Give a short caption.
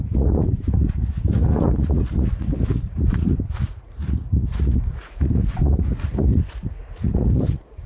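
Wind buffeting the phone's microphone in strong, irregular gusts, with footsteps on gravel.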